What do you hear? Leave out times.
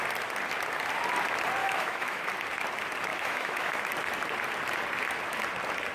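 Theatre audience applauding steadily right after a choir's final chord cuts off.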